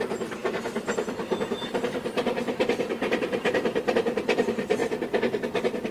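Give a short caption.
China Railways Type C2 narrow-gauge steam locomotive hauling a train, working steadily: a continuous rapid beat of exhaust and running noise at an even level.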